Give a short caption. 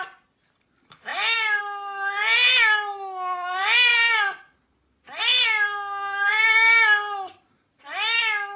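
Cat meowing in four long, drawn-out calls with short pauses between, each one wavering up and down in pitch.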